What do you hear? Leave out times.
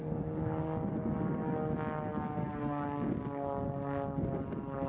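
Extra 330SC aerobatic plane's Lycoming six-cylinder engine and propeller droning overhead during a display.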